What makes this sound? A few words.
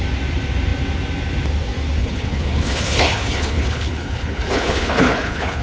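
baking tray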